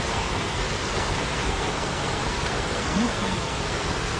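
Steady rush of falling water from a mountain waterfall, an even, unbroken noise.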